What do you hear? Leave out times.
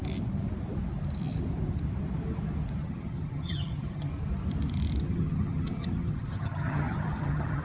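Steady low outdoor rumble by the river, with scattered small clicks and rattles of fishing tackle being handled at the reel.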